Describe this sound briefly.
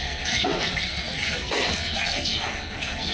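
Small birds chirping in short, scattered calls over a low hum.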